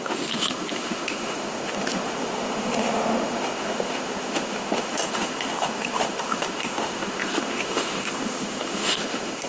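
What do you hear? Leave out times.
Close-up mouth sounds of a person chewing a bite of homemade vegetable pizza: wet smacks and clicks.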